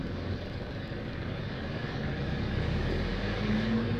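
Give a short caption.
Engine and road noise from a vehicle driving in city traffic.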